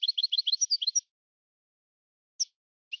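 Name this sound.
goldfinch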